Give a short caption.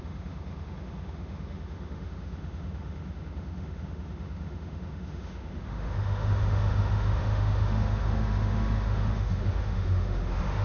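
Motor vehicle engine running steadily at low revs.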